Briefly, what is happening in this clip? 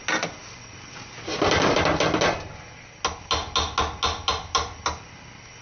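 Metal cookware and utensils knocking and clattering against a cooking pot.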